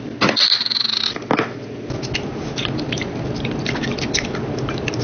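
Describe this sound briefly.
Hard plastic ice-ball mould tray handled with a series of sharp clicks and knocks.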